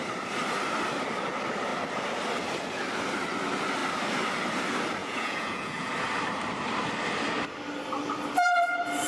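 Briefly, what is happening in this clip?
A freight train passing through a station at speed: a long, steady rush and rattle of wagons on the rails.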